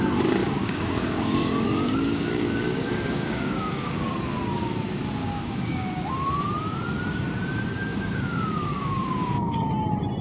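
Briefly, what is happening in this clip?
A train rolls past a level crossing with the crossing alarm ringing rapidly.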